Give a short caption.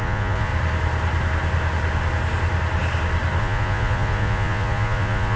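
A steady low hum with a faint thin whine above it, unchanging throughout.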